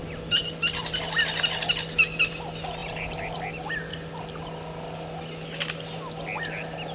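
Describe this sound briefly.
Various birds chirping and calling in short scattered notes.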